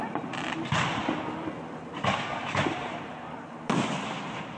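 Aerial firework shells bursting overhead: about six sharp bangs spread through the five seconds, the loudest about a second in and about four seconds in, each dying away in a short echo.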